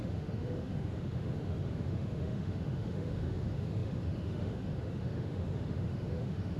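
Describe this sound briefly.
Airliner cabin noise in cruise: a steady low roar of engines and airflow, with a faint steady hum above it.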